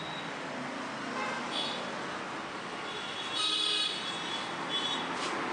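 Steady background noise of road traffic, with a short high-pitched horn toot a little over three and a half seconds in.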